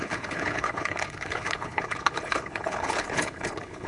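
Light metallic clicking and rattling, with one sharper click a little past halfway: small drum-brake self-adjuster parts being handled and turned by hand.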